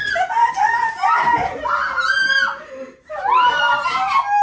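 Girls screaming in fright: a string of long, high-pitched screams that break off briefly a little after three seconds in and then start again.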